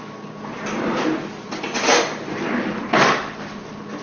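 Kitchen drawer sliding open and shut as a fork is taken out, with a single sharp knock about three seconds in.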